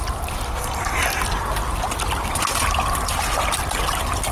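Water trickling and dripping from a keepnet as it is hauled up out of a pond, with a couple of louder splashes in the second half.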